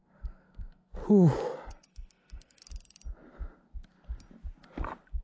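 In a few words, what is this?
man's voice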